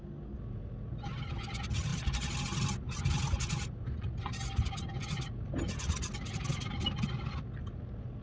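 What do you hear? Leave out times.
Kitchen handling sounds: light knocks and clicks of glass mugs and a saucepan on a stone countertop over a low steady hum.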